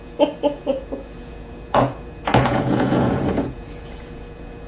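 Glass bottle of Cholula hot sauce being shaken over a taco: a quick run of about four short knocks in the first second, a sharp louder knock about two seconds in, then about a second of rougher noise as the handling goes on.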